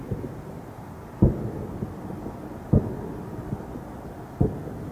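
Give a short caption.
Distant aerial firework shells booming.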